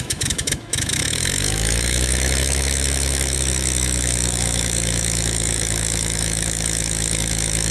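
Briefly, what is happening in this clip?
Bell P-63 Kingcobra's Allison V-1710 V12 engine cold-starting.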